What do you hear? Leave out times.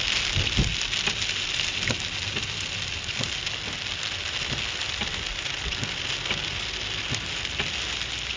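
Heavy rain beating steadily on a moving car's windscreen and roof, heard from inside the car, with a few low thumps now and then.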